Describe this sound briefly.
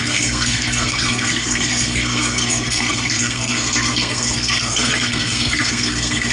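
Steady trickle and splash of water from an aquarium running in the room.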